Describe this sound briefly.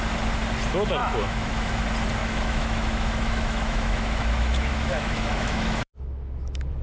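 Heavy truck's diesel engine idling steadily while stopped at a motorway toll machine.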